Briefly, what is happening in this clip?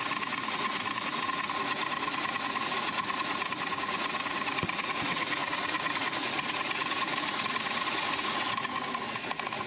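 A drain-cleaning machine runs steadily with an even motor hum and a constant whine. It is clearing a grease clog from a sink drain line.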